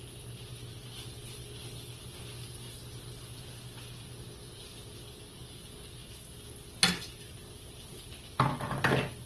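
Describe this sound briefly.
Sliced sausage frying in butter and grease in a skillet, a faint steady sizzle.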